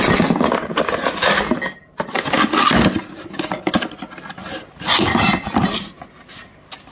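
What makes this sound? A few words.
glass bottle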